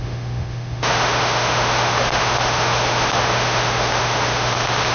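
Steady rain falling, getting louder about a second in, with two sharp ticks about a second apart.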